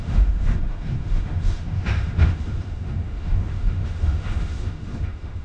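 Joban Line local commuter train running, heard from inside the carriage: a steady low rumble with sharp wheel clicks over rail joints, the loudest about one and a half seconds in. The sound fades near the end.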